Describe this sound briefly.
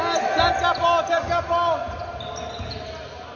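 Basketball being dribbled on a hardwood court in a large gym, the bounces ringing through the hall. Players shout to each other in bursts several times.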